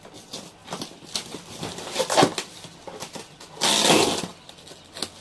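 Plastic wrap and a cardboard parcel being handled and cut open with scissors: a string of crinkling, crackling rustles, with a louder burst of cutting and tearing about four seconds in.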